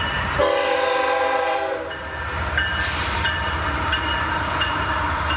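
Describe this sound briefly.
Diesel freight locomotives sounding a multi-note air horn as they pass.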